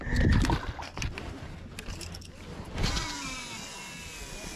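A fishing reel's spool whirring during a cast, falling in pitch for about two seconds as it slows, after a few clicks and knocks.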